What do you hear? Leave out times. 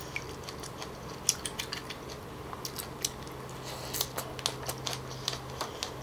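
Close-miked chewing and crunching of a leafy wrap of fresh lettuce and greens, with many irregular crisp clicks and bites, over a steady low hum.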